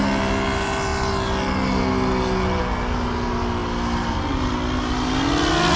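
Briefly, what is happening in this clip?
Gasoline engine of a radio-controlled model airplane in flight: a steady drone.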